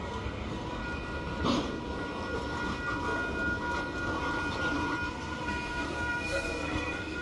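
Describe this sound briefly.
Freight train rolling past.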